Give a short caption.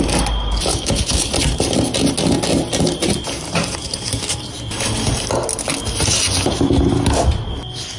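Small screws being backed out of a rusty diecast metal model-car body with a small screwdriver. Metal clicks and scrapes, and small diecast parts clink as they are handled on a cutting mat.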